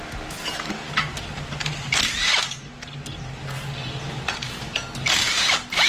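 Handheld power tool run in two short bursts about three seconds apart, with a steady low hum between them and scattered sharp clicks and clinks of metal parts.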